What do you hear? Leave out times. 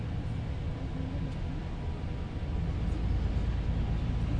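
Volvo 8900LE city bus heard from inside while under way.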